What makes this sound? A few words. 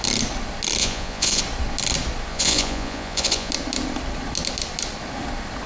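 watch movement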